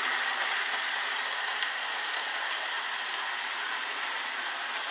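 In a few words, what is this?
model train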